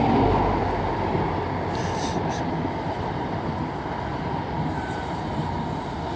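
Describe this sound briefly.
InterCity 125 high-speed train passing close beneath the bridge.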